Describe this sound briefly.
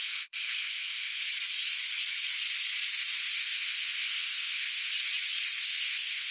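Angle grinder cutting metal.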